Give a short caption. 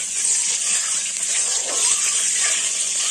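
Melted butter and oil sizzling in a hot kadai, the sizzle growing steadily louder as the fat comes up to heat, with a steel spatula stirring through it.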